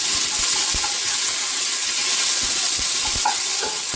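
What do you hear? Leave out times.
Chopped onion sizzling in hot oil in a metal pressure cooker, with a wooden spatula scraping and knocking against the pot as it is stirred.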